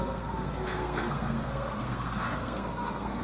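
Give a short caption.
Running sound of a JR East 209-500 series EMU heard inside a motor car: the GTO VVVF inverter and traction motors whine in several tones that fall slowly in pitch as the train slows, over a steady rumble of wheels on rail.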